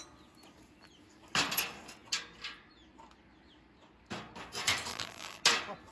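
Thin steel rods knocking and clanking together as they are handled, in two bursts of several sharp knocks: one starting about a second in, another about four seconds in.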